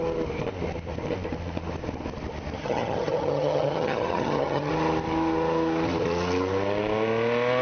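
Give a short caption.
Yamaha MT-09's inline three-cylinder engine heard from the rider's seat, revving up and easing off several times as the bike accelerates and slows in traffic.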